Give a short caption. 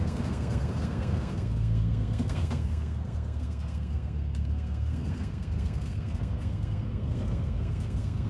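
Steady low rumble of road and engine noise heard from inside a moving road vehicle, with a few light clicks and rattles.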